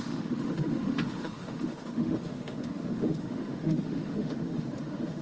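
Tow plane's propeller engine running at low power a short way ahead, heard from the glider's cockpit as a steady low drone.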